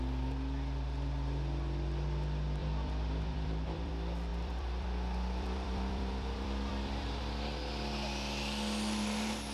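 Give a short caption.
Super Stock pulling tractor's engine at full throttle dragging the sled.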